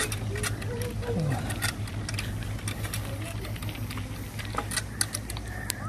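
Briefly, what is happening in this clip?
Folding bike rattling and clicking as it rolls over a rough dirt track, with a steady low hum underneath.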